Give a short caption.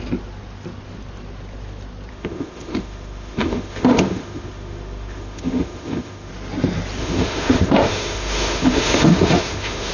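Gloved hands handling small parts and tools on a wooden bench: scattered light clicks and taps with glove rustling.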